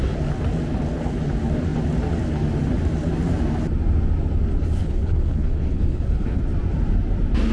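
Steady low rumble of a moving vehicle. About three and a half seconds in, the higher part of the sound cuts out abruptly for several seconds, then comes back.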